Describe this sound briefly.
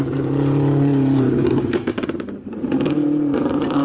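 A 2017 Subaru WRX STI rally car's turbocharged flat-four approaches at full throttle on gravel and passes close by, growing from faint to loud.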